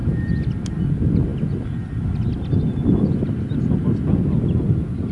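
Wind buffeting the microphone: an uneven low rumble, with faint short chirps and ticks scattered above it.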